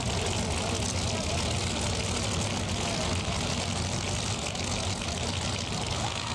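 Nitro-burning supercharged Funny Car engine idling at the starting line, loud and steady.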